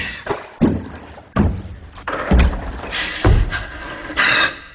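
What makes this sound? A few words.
thud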